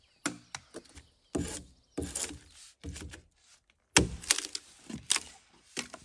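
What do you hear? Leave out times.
Axe chopping into a peeled log, sending off chips and curls.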